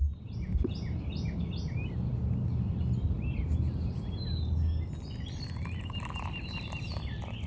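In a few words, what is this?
birds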